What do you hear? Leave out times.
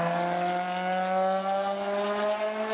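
Engines of GT race cars passing at speed, one car after another. Each engine note climbs in pitch as the car accelerates and drops back at the gearshifts.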